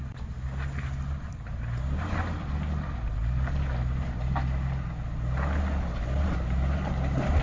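Suzuki Vitara 4x4 engine running at low revs as it crawls over a rocky track, growing louder as it draws near, with a few sharp knocks of stones under the tyres.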